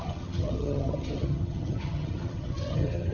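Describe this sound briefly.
Kitchen clatter of dishes and plastic food containers handled and packed, with a few sharp clinks.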